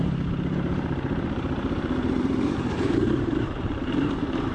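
KTM 350 EXC-F dirt bike's single-cylinder four-stroke engine running under way, its revs rising around the middle and easing off again with the throttle.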